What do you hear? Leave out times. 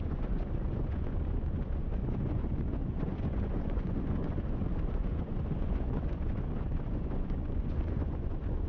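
Steady wind buffeting and rumble on the microphone of a moving Honda motorcycle, blended with engine and road noise.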